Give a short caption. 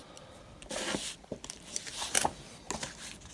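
Ballpoint pen (biro) and hand on drawing paper: short, scratchy pen strokes and rustles of the sheet.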